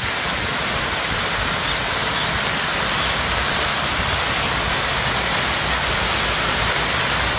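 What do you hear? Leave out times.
Steady rushing hiss of fountain water jets spraying and splashing into a pond.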